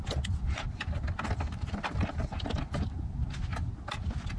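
Scattered light clicks and taps from hands handling parts and wiring on a workbench, irregular rather than rhythmic. Sharper clicks come about three-quarters of a second in and again about four seconds in.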